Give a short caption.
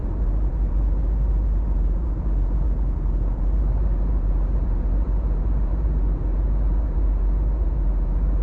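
Steady cabin noise inside an Airbus A321neo airliner: a deep, even rumble with a hiss over it that does not change.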